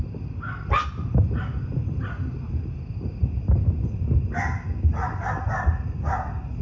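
Fireworks bursting some way off, with low booms every few seconds. Near the middle comes a run of short, repeated dog barks.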